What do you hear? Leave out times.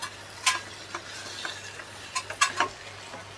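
Wooden spatula stirring and scraping a thick, crumbly paste in a nonstick kadhai, making soft irregular taps and clicks against the pan.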